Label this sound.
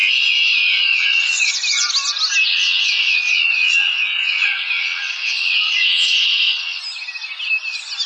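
birds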